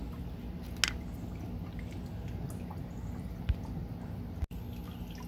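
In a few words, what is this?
dripping water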